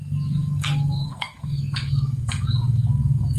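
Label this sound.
rooster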